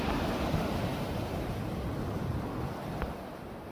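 Sea waves breaking and surging against the foot of a concrete sea wall, a loud wash that swells just after the start and slowly eases, with wind buffeting the microphone.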